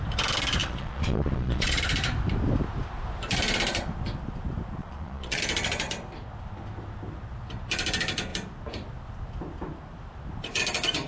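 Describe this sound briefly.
Ratchet chain binder being cranked to tighten a tie-down chain on a trailer.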